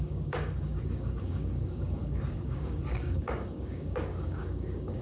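Sidewalk chalk scratching across concrete patio pavers as a small child draws, with three sharp clicks spread through it, over a low steady rumble.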